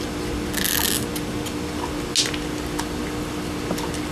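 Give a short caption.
A cat biting and chewing a hand-held treat, with scattered sharp crunches, over a steady low hum.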